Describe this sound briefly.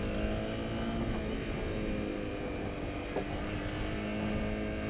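A Honda CBR250R's single-cylinder engine under way in slow traffic.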